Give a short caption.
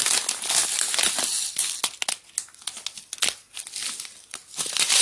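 Small plastic bags of diamond-painting drills crinkling and crackling as they are handled and flipped through.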